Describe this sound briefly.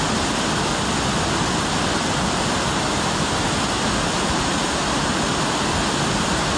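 Steady rush of river water spilling over a low concrete weir into white water below.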